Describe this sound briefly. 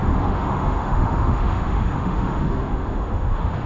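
Steady rumble of a bicycle rolling over cobblestones, with wind buffeting the camera microphone, heavy in the low end.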